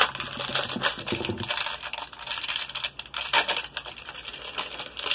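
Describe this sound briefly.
Thin plastic wrapping of an L.O.L. Surprise! toy ball crinkling and tearing as it is pulled and bitten open by hand: a continuous run of sharp crackles and rips.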